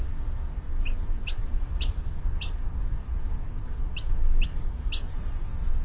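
Baby chick peeping: seven short rising peeps, four in quick succession and then three more, over a low steady rumble. The sound cuts off suddenly near the end.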